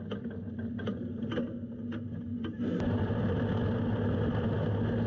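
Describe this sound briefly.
Sprint car's V8 engine running at light, steady throttle under caution, heard from the car's onboard camera.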